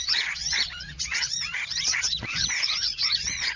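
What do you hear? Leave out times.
Dense, non-stop high chirping and twittering of many small birds calling over one another, a bird-lure (pikat) recording meant to draw birds in.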